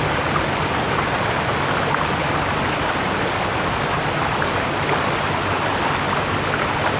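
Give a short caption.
Steady rushing outdoor background noise with scattered faint short ticks and a faint low hum beneath.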